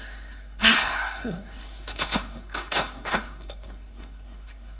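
Close-up mouth sounds of eating spicy octopus: a short sucking sound about a second in, then a quick run of sharp, wet smacking clicks from chewing.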